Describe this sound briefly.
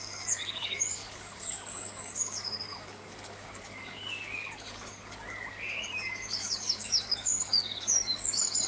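Small birds chirping and calling, many short high calls one after another.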